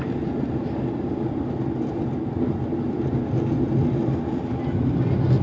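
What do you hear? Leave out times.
Steady cabin noise of a Boeing 737 airliner climbing after takeoff.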